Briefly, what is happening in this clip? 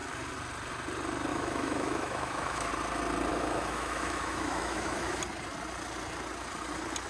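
Honda XR250R dirt bike's single-cylinder four-stroke engine running while riding.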